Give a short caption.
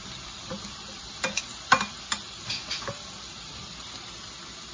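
Metal kitchen tongs clicking and tapping as chicken pieces are lifted from the pan and laid on a plate: a scatter of short, light clicks.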